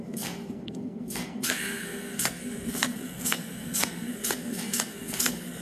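TIG welding arc on a square-tube corner joint, pulsing in short crackling spurts about twice a second over a steady electrical hum.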